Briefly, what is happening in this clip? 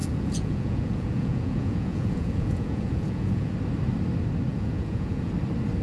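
Steady cabin roar of an Airbus A320-232 on final approach: airflow and its IAE V2500 engines, with a faint steady hum.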